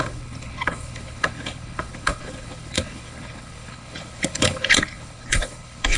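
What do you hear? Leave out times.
Irregular metallic clicks and clinks of a ratchet with a 12 mm socket working loose a brake-module mounting nut behind the brake pedal, a few short strokes at a time.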